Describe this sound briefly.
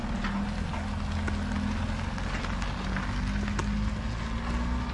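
Steady low rumble of an engine running.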